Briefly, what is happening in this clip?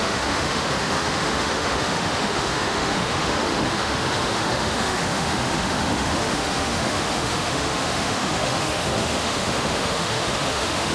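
Niagara Falls pouring onto the rocks below: a loud, steady rush of falling water.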